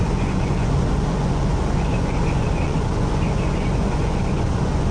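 City bus engine running with a steady low drone, mixed with road noise.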